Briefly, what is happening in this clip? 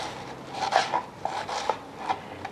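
Kitchen knife dicing an onion on a wooden cutting board: irregular light taps of the blade on the board, with soft crunching of the onion between them.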